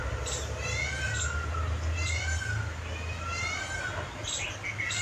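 An animal calling over and over, about once a second: short high notes, each rising and then falling in pitch.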